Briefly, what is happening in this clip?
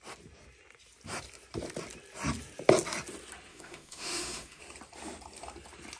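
Mini pigs eating strawberries: scattered crunching and chewing.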